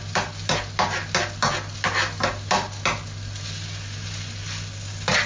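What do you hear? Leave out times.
Pad Thai noodles, shrimp and egg frying in a nonstick wok, turned with a spatula that clicks and scrapes against the pan.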